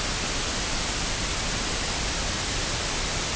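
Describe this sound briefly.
Steady white noise: an even hiss that does not change.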